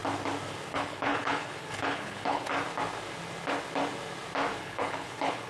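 Chalk tapping and scraping on a chalkboard as handwriting is written: a quick, irregular series of short sharp strokes, about three a second.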